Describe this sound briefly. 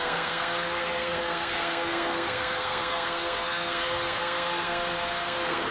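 Car engine revved hard and held at high rpm through a tyre-smoking burnout.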